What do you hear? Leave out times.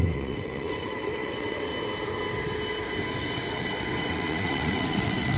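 SNCB Desiro ML (class AM08) electric multiple unit pulling in past the platform: running noise of wheels on rail, growing louder, under a steady high whine.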